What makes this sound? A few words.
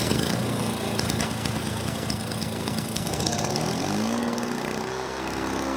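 lawnmower engine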